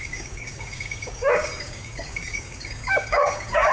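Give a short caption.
Hare-hunting hounds baying.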